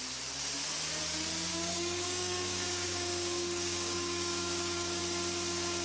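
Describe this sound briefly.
ALZRC Devil 420 Fast electric RC helicopter spooling up on the ground on its third governor setting.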